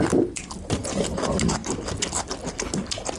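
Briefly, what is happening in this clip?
Two people eating rice and curry with their hands from steel plates: fingers mixing wet rice on the metal, and chewing and lip smacks, heard as many short irregular clicks.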